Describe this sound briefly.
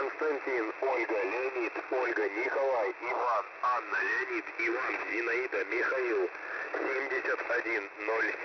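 Russian military shortwave radio voice message received over single-sideband: a Russian voice spells a word letter by letter using phonetic names such as "Zinaida", sounding thin, narrow-band and hissy.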